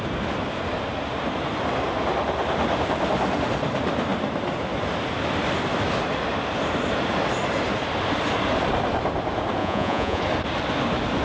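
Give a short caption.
A GE AC4400CW diesel locomotive's horn sounds in a few blasts, the last one long.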